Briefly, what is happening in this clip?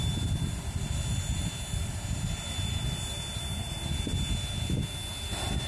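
Wind buffeting the microphone in irregular low gusts over a steady background hiss.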